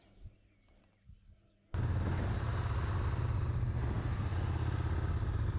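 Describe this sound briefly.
KTM Super Duke motorcycle's V-twin engine running steadily at road speed, heard from a handlebar-mounted camera, with a steady rush of riding noise.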